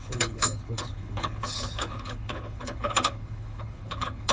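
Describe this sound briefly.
Car jack being cranked down to lower the car.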